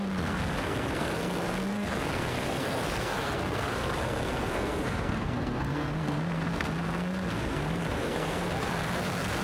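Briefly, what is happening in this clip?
Mitsubishi Lancer Evo X N4 rally car's turbocharged four-cylinder engine accelerating hard on gravel, its revs rising and dropping back through upshifts in three bursts. Throughout there is a constant loud rush of wind and gravel noise.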